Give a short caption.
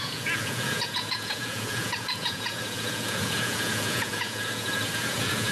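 Animal calls.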